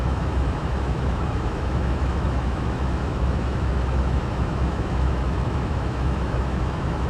Sound effects > Objects / House appliances
Floor Fan (loop)
A small floor fan recorded from behind with stereo Clippy EM272 mics into a Zoom H1n. Cut and processed to loop perfectly.
ac, air, ambient, blow, box, circulator, clippy, drum, duct, em272, fan, h1n, home, house, loop, noise, pedestal, room, seamless, stand, stationary, texture, zoom